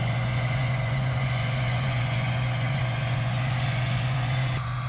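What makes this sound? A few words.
combine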